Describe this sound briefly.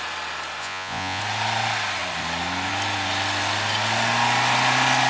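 Off-road SUV's engine revving.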